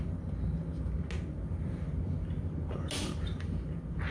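Test-lead alligator clips being unclipped from a generator cutout's terminals: a faint click about a second in and a sharper click about three seconds in, over a steady low hum.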